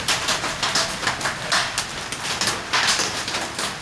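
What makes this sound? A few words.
thunderstorm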